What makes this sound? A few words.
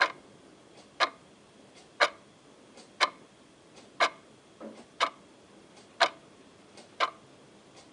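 alarm clock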